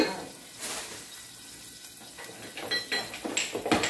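Metal cookware and utensils being handled, with short clanks and clinks. The loudest comes at the very start, and a cluster of ringing clinks follows near the end.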